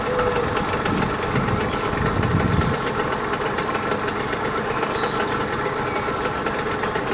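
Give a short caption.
AŽD 71 level-crossing warning bell, a classic electric bell, ringing continuously with rapid strokes while the crossing is closed.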